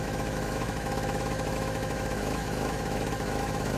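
Small two-stroke portable generator engine running at a steady speed, its throttle held by a mechanical governor.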